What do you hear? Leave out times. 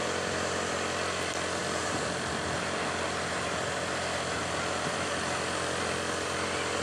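Motorcycle engine running at a steady road speed over wind and road noise.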